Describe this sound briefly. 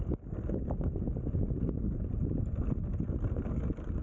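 Wind buffeting an action camera's microphone as a mountain bike rolls fast along a rough trail, with the bike's frame and parts rattling and knocking over the bumps.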